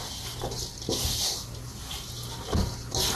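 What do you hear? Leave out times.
Hands squeezing and kneading a soft, crumbly roti dough in a stainless steel bowl: faint squishing and rubbing strokes.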